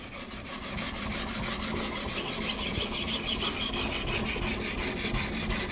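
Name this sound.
knife sharpener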